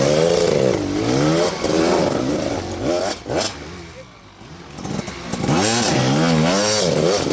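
Two-stroke GasGas enduro motorcycle engine revving up and down in quick throttle blips. It drops quieter for a moment about halfway through, then revs hard again.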